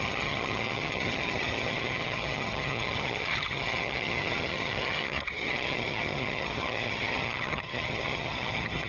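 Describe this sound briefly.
D class inflatable lifeboat running at speed through a rough swell: a steady, loud blend of outboard engine, wind and rushing water. The level dips briefly a few times.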